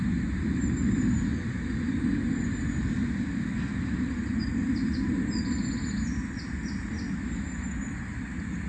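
Steady low rumbling outdoor background noise, with a few faint high bird chirps around the middle.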